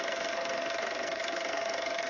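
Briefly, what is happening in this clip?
Super 8 film projector running: a steady mechanical whirr of the motor and film transport, with a constant hum, unchanging throughout.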